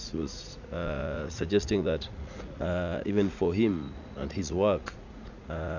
GoDown Art Centre, South B, Nairobi, Kenya - Security, Freedom and Public space…?
We are sitting with Jimmy, outside his office, in the courtyard Café of the GoDown Art Centre. The afternoon traffic on the dusty road outside the gate is relentless, and all kinds of activities going on around us; but never mind.. here we are deeply engaged in a conversation around freedom, art and public space… A day before, performance artist Ato had been arrested during her performance “Freedumb” outside the Kenya National Archives. Jimmy had been involved in the negotiations with the chief of police that followed…
“Jimmy Ogonga Jimmy is a vagrant amnesiac. from time to time, he takes photographs, makes videos, talks (negatively) too much and scribbles with the intention that someone might read his nonsense.he occupies a small white space, which he calls CCAEA, where he spends too much time. his first family is in nairobi, so chances are high that he might be there too, most of the time.”